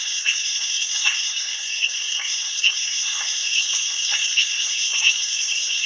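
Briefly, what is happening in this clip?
Nighttime chorus of insects and frogs.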